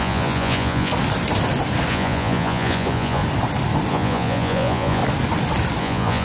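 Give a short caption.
Steady, high-pitched drone of insects.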